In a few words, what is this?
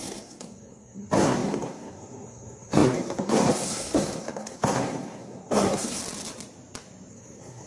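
firework cake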